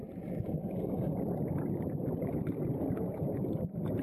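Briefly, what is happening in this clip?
Stream water rushing and bubbling, heard from under the surface through a GoPro's waterproof housing, with scattered clicks.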